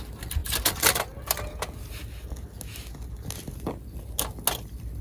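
Irregular sharp clicks and light knocks, a dozen or so, bunched most closely about a second in and scattered after that.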